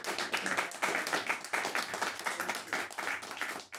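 Audience applause: many hands clapping in a dense, irregular patter that begins to die away near the end.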